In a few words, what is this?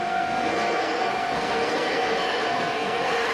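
level crossing bell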